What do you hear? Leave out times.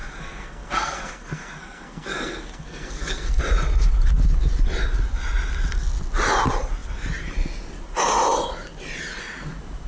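A climber breathing hard under exertion while climbing.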